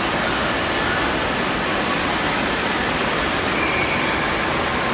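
Indoor wave pool surf: waves breaking and water churning in a steady rushing noise.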